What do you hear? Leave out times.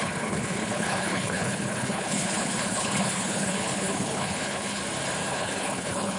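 Steady low machine hum with no change or sudden sounds.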